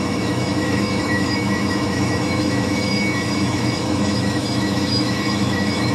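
Metal lathe running steadily with a whine while a ground radius form tool cuts into the rim of a spinning cast flywheel, fed back and forth across it.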